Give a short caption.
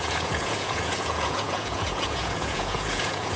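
Flour and hot ghee sizzling in a metal pot while a silicone whisk stirs them, with light scraping ticks from the strokes: a roux cooking to drive off the raw taste of the flour before the milk goes in.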